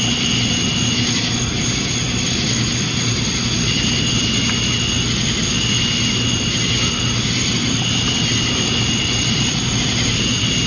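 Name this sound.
insect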